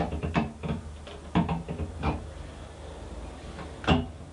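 Clacks and knocks of a wooden toilet seat and its hinge fixings against a ceramic toilet bowl as the seat is fitted, about half a dozen separate knocks with the loudest about four seconds in, over a steady low hum.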